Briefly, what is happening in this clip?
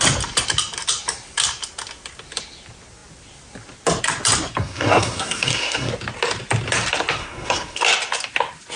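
Irregular clicks and light plastic rattles from a UTV's plastic dash switch panel and wiring harness connectors being handled and fitted.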